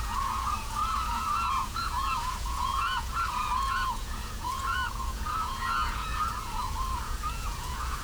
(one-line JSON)
{"title": "Black hooded cranes from 200m 흑두루미 - Black hooded cranes from 200m 훅두루미", "date": "2020-01-25 12:30:00", "description": "migratory birds gather and socialize in post harvest rice fields...distant sounds of surrounding human activity...", "latitude": "34.88", "longitude": "127.51", "altitude": "4", "timezone": "Asia/Seoul"}